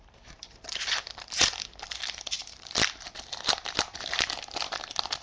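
Plastic trading-card pack wrapping crinkling and tearing as it is handled and opened. The dense crackling starts about half a second in.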